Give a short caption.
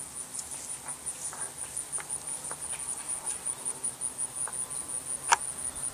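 Crickets chirping in a fast, even, high-pitched pulse.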